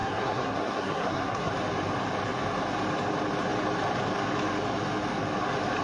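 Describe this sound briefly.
Military helicopter hovering: a steady, loud drone of rotor and engine, with several steady tones in it.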